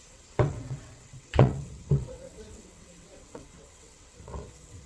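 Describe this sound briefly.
Kitchen clatter: a handful of dull knocks from cookware and utensils being handled.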